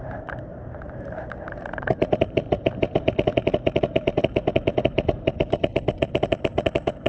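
Airsoft rifle firing fully automatic: a rapid, even stream of sharp shots, about ten a second, starting about two seconds in.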